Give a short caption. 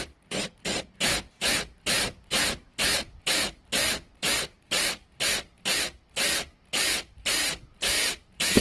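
Cordless drill with a 19 mm hole saw cutting through a camper van wall panel.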